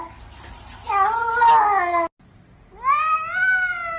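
Domestic cats meowing: three drawn-out meows. The first two fall in pitch at the end and the second is cut off short. The last, a tabby's, is longer: it rises and then holds before stopping suddenly.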